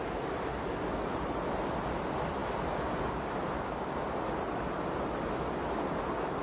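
Steady, unchanging rushing noise with no rhythm or events, the masking bed of a subliminal recording.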